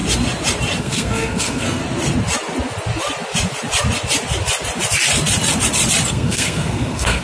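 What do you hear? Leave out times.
Hacksaw cutting through the thick woody roots of a tree, in repeated rasping back-and-forth strokes. This is root pruning, which removes the heavy roots and leaves only the thin fibrous ones.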